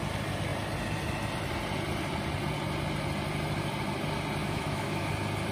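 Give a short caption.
David Brown 995 tractor's three-cylinder diesel engine running steadily at an even speed.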